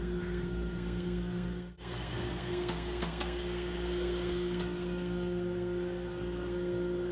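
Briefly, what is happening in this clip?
Volkswagen Grand California camper van driving slowly, a steady engine drone over low road rumble.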